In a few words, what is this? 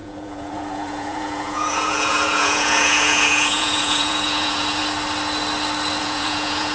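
lathe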